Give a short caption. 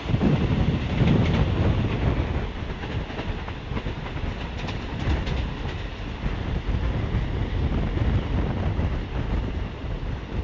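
Passenger train running, heard from a coach window.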